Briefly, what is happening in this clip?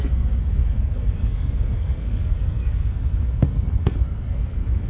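Footballs kicked in goalkeeper shot-stopping drills.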